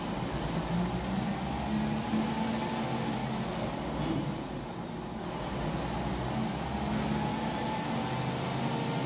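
Mobile crane's diesel engine running steadily, with a faint wavering whine above the low hum.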